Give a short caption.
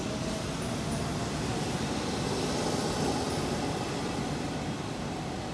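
Hanshin 8000-series electric train pulling away, its traction motors whining in one tone that rises slowly in pitch as it accelerates, over the rumble of its wheels on the rails.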